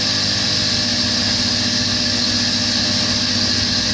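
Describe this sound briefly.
CNC stone router's spindle running with its bit cutting into a stone slab.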